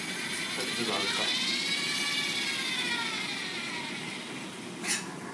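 SCORBOT-ER4u robot arm's DC servo motors whining as the arm swings across, the pitch rising and then falling as the move speeds up and slows down over about four seconds. A sharp click follows near the end.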